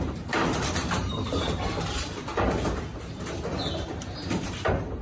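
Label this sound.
stick knocks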